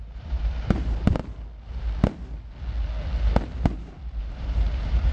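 Aerial fireworks shells bursting overhead: about eight sharp bangs at irregular spacing over a continuous rush of noise, the loudest bang near the end.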